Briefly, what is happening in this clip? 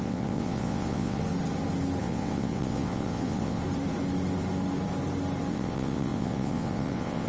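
John Deere X724 riding lawn tractor running steadily while mowing, its engine and cutting deck making a constant drone.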